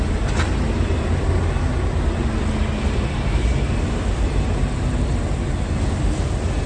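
Scania R tractor unit's diesel engine idling: a steady low rumble.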